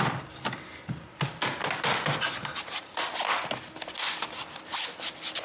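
Plastic bottom cover of an Acer Aspire 3 A315-23 laptop being pressed down and handled, a quick, irregular run of clicks and taps as its clips seat and the laptop is shifted on the bench.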